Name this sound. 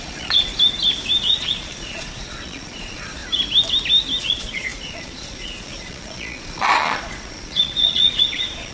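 impala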